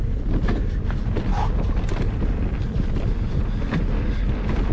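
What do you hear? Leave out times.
Wind buffeting a small action-camera microphone over the rumble of mountain-bike tyres on a dirt trail, with irregular clicks and rattles from a Merida Big Trail 500 hardtail's chain and frame as it rolls over bumps.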